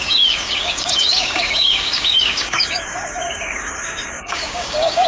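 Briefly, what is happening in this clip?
Birdsong: many small birds chirping and calling.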